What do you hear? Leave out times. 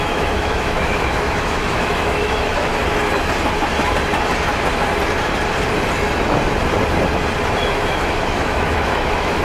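Empty steel coal hopper cars of a freight train rolling past, their wheels running steadily on the rails, with faint high ringing tones over the rolling noise.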